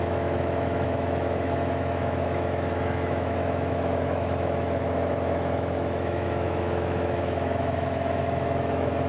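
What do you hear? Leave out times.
Steady cabin drone of a Piper Arrow in cruise: its four-cylinder Lycoming engine and propeller running at a constant setting, heard from inside the cockpit.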